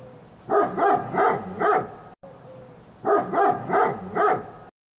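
A dog barking in two runs of four quick barks, the same run heard twice with a short gap between.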